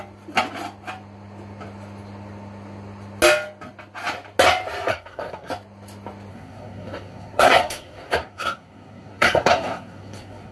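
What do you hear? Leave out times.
Irregular sharp metallic clanks and taps from sheet-steel parts being handled and worked, over a steady low hum.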